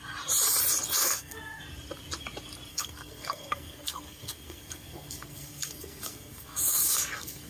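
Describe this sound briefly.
A person eating instant noodles with chopsticks.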